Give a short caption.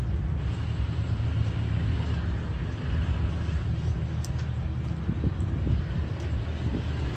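Toyota Tacoma pickup driving slowly along a dirt off-road trail: a steady low engine drone with rough tyre and road noise over it.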